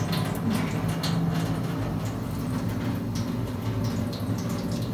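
Tap water running into a stainless steel sink, splashing and dripping irregularly as a glass microscope slide is rinsed under the stream.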